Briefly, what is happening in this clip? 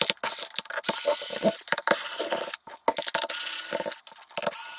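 A small cordless electric screwdriver backing screws out of a plastic battery-pack case. It runs in many short stop-start bursts of motor whine, with clicks between them.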